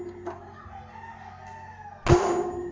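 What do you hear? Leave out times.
Hammer blows on a steel bar used as a drift, driving a bearing hub into its seat in a concrete mixer drum.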